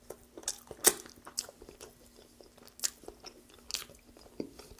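A person chewing food close to the microphone: soft wet mouth clicks with a few sharper ones, over a faint steady hum.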